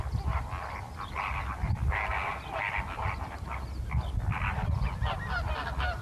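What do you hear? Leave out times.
A large flock of waterbirds calling far off, many overlapping calls without a break.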